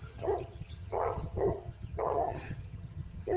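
A dog barking repeatedly: about six short barks, unevenly spaced, over a low rumble.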